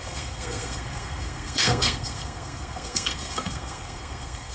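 One sharp knock about one and a half seconds in, then a couple of lighter clicks, from VW engine parts being handled and fitted during short-block assembly, over a low steady hum.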